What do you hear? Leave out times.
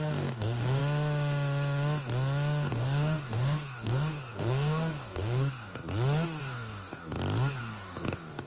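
Husqvarna 2101 two-stroke chainsaw idling with a steady pulsing beat.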